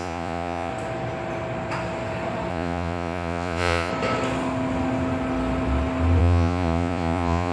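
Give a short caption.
MTR M-train electric multiple unit heard from inside the car.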